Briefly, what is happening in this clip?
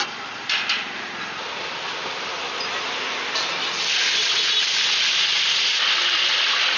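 Food sizzling hard in a wok, a steady loud hiss.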